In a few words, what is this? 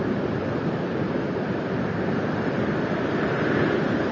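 surf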